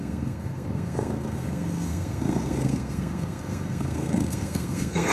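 Domestic cat purring steadily while being stroked. A brief sharp noise comes near the end.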